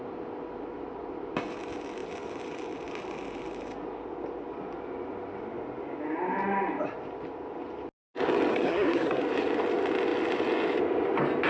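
Arc welding at a steel post: the electrode's arc crackles and hisses in two runs of a few seconds each, with a steady hum underneath. A cow moos once between the two runs.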